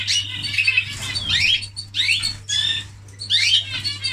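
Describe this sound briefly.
Caged canary-hybrid finches singing a continuous run of fast twittering phrases and long rolled trills.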